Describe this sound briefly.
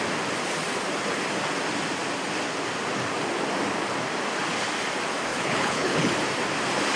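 Sea waves washing against the rocks below, a steady rush of surf, with some wind buffeting the microphone.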